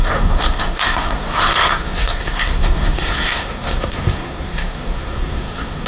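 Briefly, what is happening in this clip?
Hands handling trading cards and their packaging: scattered light clicks, taps and short rustles.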